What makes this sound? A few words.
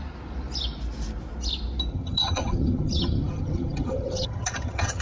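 metal clinks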